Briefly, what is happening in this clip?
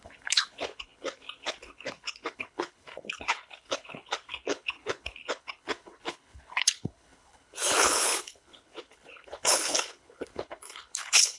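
Close-miked eating: wet crunching and chewing of napa cabbage kimchi and spicy ramen, with a few longer loud slurps of noodles.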